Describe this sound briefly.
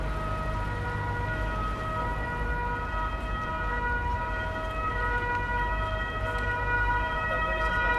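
Emergency vehicle's two-tone siren alternating between two notes.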